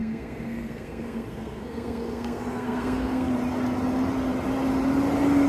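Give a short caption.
A motor vehicle approaching and getting steadily louder, its hum slowly rising in pitch over a wash of street traffic noise.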